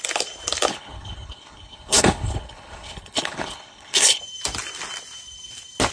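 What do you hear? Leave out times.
Firewood being chopped with a hand blade: about five sharp chops into a wooden log.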